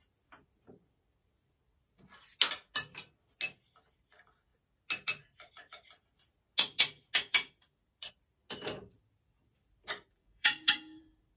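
Irregular sharp metallic clicks and clinks, about fifteen in all and some in quick pairs, as a metal plate is set in a milling machine vise and a spanner is handled against it.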